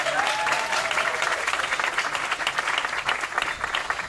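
Small audience applauding with dense, steady hand-claps, which begin to die down near the end.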